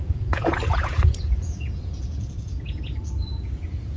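Lakeside ambience: a steady low rumble of wind on the microphone with water lapping, a short sharp burst of noise about half a second in, and faint bird chirps near the middle.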